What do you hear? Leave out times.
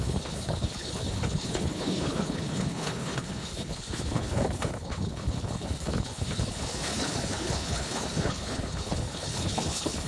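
BR Standard Class 4MT 2-6-4T tank locomotive working under steam: a steady train of exhaust beats with hissing steam and the clatter of wheels on rail joints.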